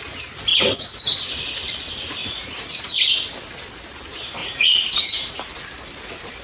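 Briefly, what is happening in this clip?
Several wild birds chirping and whistling in quick clusters of short, high calls.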